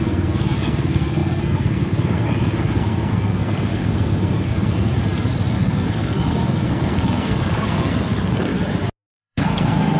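Steady outdoor background rumble and hiss, like distant traffic, with no sound from the sleeping monkeys. The audio cuts out completely for about half a second near eight and a half seconds in.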